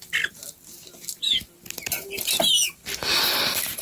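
Chicks cheeping in short high chirps, among small clicks and taps, with a brief scraping hiss about three seconds in.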